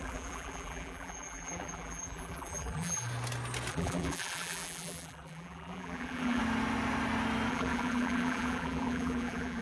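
Garbage truck running close by: a sharp air-brake hiss about four seconds in, then the engine note climbs and holds at a higher, steady pitch, louder than before.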